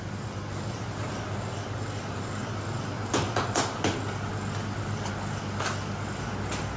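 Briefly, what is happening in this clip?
A steady low machine hum.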